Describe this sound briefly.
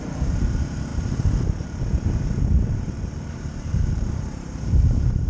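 Yamaha WR125 dirt bike's 125cc single-cylinder four-stroke engine running at low speed along a wet, muddy grass track.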